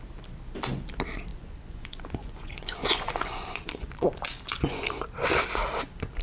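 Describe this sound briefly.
Close-miked eating sounds of a person with a mouthful of fettuccine in creamy chicken chili sauce: noodles drawn into the mouth and wet, open-mouthed chewing with sharp mouth smacks.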